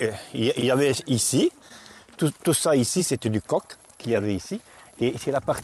Anderlues, Belgique - The coke plant - Franz Butryn
Franz Butryn
An old worker testimony on the old furnaces of the Anderlues coke plant. We asked the workers to come back to this devastated factory, and they gave us their remembrances about the hard work in this place.
Recorded with Patrice Nizet, Geoffrey Ferroni, Nicau Elias, Carlo Di Calogero, Gilles Durvaux, Cedric De Keyser.